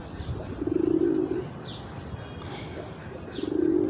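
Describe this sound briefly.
A bird calling in the background.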